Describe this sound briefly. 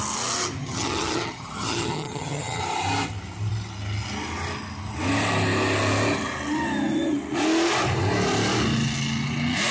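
Monster truck engines revving hard as two trucks race over dirt jumps. The engine note climbs and drops again and again, with brief lulls where the throttle comes off.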